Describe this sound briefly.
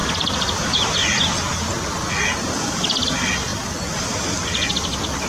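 Birds calling.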